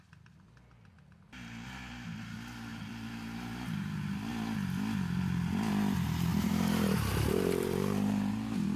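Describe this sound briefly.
Dirt bike engines revving up and easing off on a trail, their pitch rising and falling.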